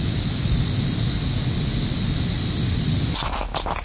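Small camping gas stove burner running with a steady hiss. About three seconds in it gives way to a spoon scraping and clinking in a metal pot as oats are stirred.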